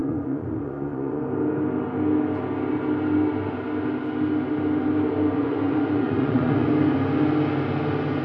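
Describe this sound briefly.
Large gongs ringing in a dense, sustained wash of overlapping tones.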